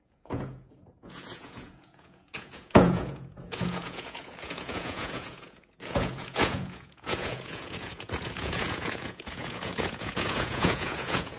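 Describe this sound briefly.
Clear plastic packaging bags crinkling as they are handled and pulled off rubber dinosaur hand puppets, with a few sharp thunks of toys set down on a table.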